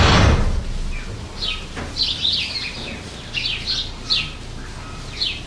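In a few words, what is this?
sheep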